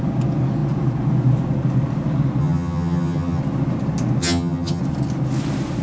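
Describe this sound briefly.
Steady whirring rumble of a pellet grill's fan running, with a few sharp metal clinks and knocks from tongs and the grill grate.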